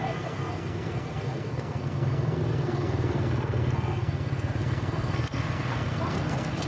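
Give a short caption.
Dense motorbike and scooter street traffic.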